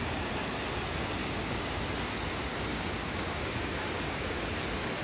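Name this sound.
waterfall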